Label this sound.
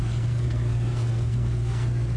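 fluorescent light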